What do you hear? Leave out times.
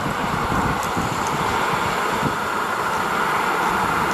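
Passenger train of red coaches running past close by.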